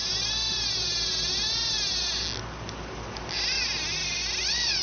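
Big-game trolling reel's clicker buzzing as line pays out off the spool, the pitch rising and falling as the spool speeds up and slows. It lets up briefly about three seconds in, then picks up again.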